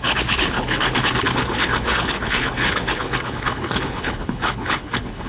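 Scratch-off lottery ticket being scratched: rapid, repeated short scraping strokes across the card's coating, stopping near the end.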